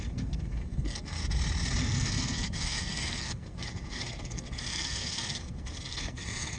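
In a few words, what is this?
marker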